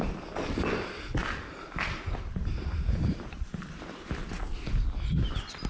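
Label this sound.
footsteps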